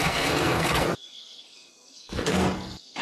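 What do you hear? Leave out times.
Small motor of a DIY mini tractor running, in stretches that start and stop abruptly. Its low hum shifts in pitch a couple of times.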